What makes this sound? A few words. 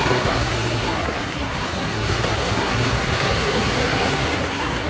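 vehicle engine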